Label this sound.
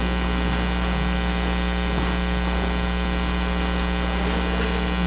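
mains hum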